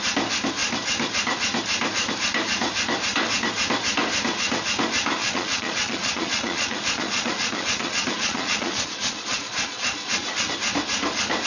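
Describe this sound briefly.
Power hammer pounding the red-hot end of a round steel bar in rapid, even blows over a steady motor hum, forming a ball on the bar end.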